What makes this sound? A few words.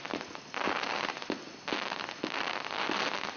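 fireworks cake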